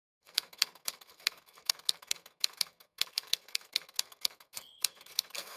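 Manual typewriter keys clacking in quick, uneven strikes, about four a second. Near the end comes a short bell ring and a rasping slide of the carriage return.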